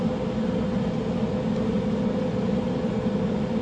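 Steady low mechanical hum with a faint constant tone above it and an even hiss, unchanging throughout.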